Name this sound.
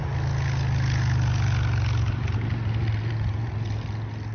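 jet airliner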